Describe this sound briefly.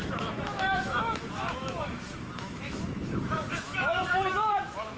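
Rugby players shouting short calls to one another across an open field in scattered bursts, with a few sharp knocks among them.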